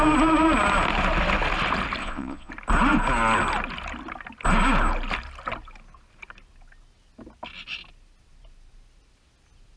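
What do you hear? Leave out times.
Pro Boat Blackjack 29 RC speedboat's electric motor whining, its pitch rising and falling with the throttle, over water rushing against the hull.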